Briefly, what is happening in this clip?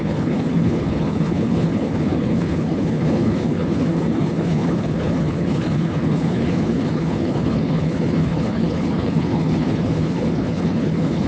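Cabin noise of an Airbus A320-family airliner in flight: the steady drone of its jet engines and rushing air heard from a window seat, with an even low hum running under it.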